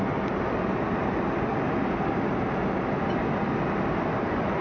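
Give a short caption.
Steady rushing cabin noise of a Boeing 747-400 airliner in flight, airflow and engine drone together.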